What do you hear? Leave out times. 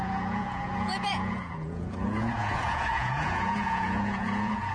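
Automatic Nissan 350Z's V6 engine revving up and down over and over as the car drifts through a figure eight and donut, with tyres squealing and skidding on the pavement, heard from inside the cabin.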